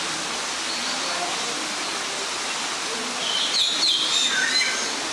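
Steady rush of running water, with a few short, high bird chirps about three to four and a half seconds in.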